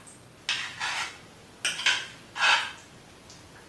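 Spoon scraping and scooping guacamole out of a container into a small bowl: a handful of short scrapes, each under half a second.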